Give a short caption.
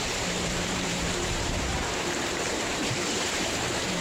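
Tidal seawater flood rushing and churning through a street, a steady noise of fast-moving water: the sea pouring in through a breached embankment.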